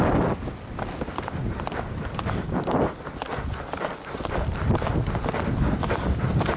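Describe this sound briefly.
Eventing mare galloping across grass, her hoofbeats a continuous rhythm, heard from the saddle through a helmet-mounted camera's microphone.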